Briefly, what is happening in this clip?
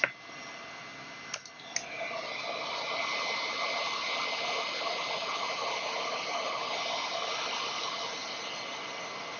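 Handheld hot air gun blowing steadily while shrinking heat-shrink tubing: an even airflow hiss with a faint steady whine.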